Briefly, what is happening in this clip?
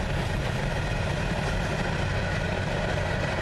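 Freight train cars, mostly covered hoppers, rolling past on steel wheels: a steady, unbroken rolling rumble of wheels on rail.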